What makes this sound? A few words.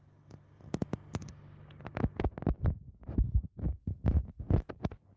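handling noise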